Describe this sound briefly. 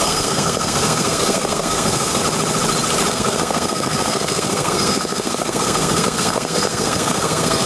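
Steady helicopter cabin noise: engine and rotors running with a rapid, even chopping pulse and no change in pitch.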